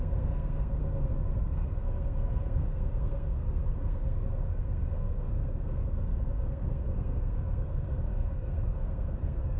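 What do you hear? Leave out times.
Inside a Volvo semi truck's cab at highway speed: the diesel engine and tyres make a steady low drone, with a steady hum running through it.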